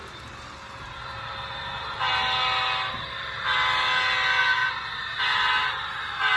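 HO scale model diesel locomotive's sound-decoder horn sounding four chord-like blasts, the last held longest, over the model's low engine rumble, which swells just before the horn starts.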